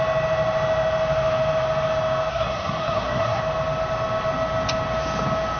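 Distant farm machinery at a truck and tank rig giving a steady, siren-like whine held at one pitch, over a low rumble.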